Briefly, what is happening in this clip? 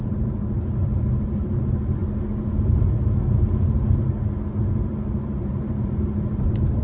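Steady road noise inside a car cruising at highway speed: a low rumble of tyres and engine with a constant hum.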